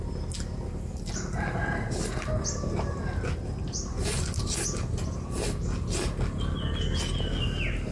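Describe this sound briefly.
Close-up eating sounds of noodles being slurped and chewed, with short sharp clicks scattered throughout. A rooster crows in the background.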